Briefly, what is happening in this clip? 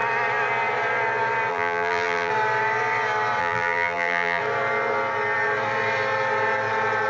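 Racing hydroplane boat engines running flat out on a river, several boats together, heard as a steady, high droning whine that barely changes in pitch.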